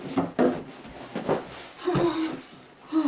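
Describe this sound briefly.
A boy's voice mumbling, laughing and coughing, with the cardboard of a large shipping box rustling and bumping as he climbs into it.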